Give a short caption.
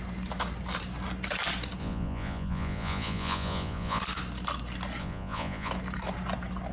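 Husky crunching and chewing tortilla chips, sharp irregular crunches at uneven intervals, over a steady low hum.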